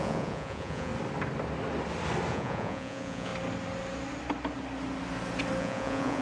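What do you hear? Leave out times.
Excavator's diesel engine running as its wide blade pushes snow.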